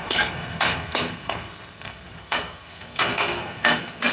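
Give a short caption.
Perforated metal spatula scraping and stirring chopped onions and peanuts frying in a metal kadai.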